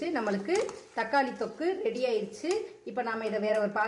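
A person's voice talking almost without a break, over light clinks and scrapes of a metal spoon stirring thick paste in a pan.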